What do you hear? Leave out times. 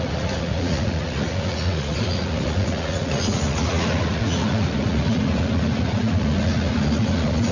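Running noise inside a moving tram: a steady low rumble.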